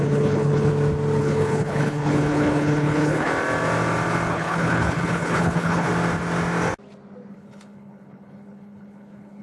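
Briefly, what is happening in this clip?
Motorboat engine running at speed under a loud rushing hiss of water.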